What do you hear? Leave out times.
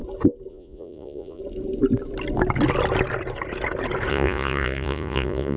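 Underwater sound picked up by the diver's camera.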